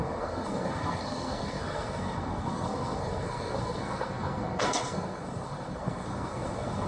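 Steady drone of the diesel engines on heavy tow trucks and an excavator running, with a single sharp clank about four and a half seconds in.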